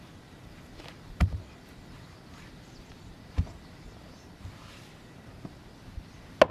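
Stones being set down one at a time to build a small stone cooking stove: two dull thuds, then a sharp stone-on-stone clack about two-thirds of the way in.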